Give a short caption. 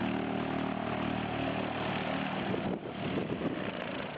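Single-engine Cessna light plane's piston engine and propeller running steadily close by as it taxis, a loud drone with a steady engine hum.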